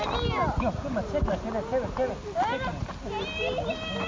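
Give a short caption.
Several young children's voices chattering and calling out.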